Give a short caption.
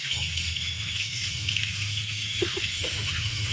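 Steady running, trickling water at a small fish pond, with a couple of faint clicks.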